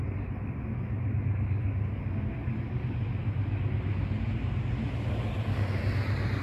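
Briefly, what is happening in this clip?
Diesel freight locomotive running with a steady low drone.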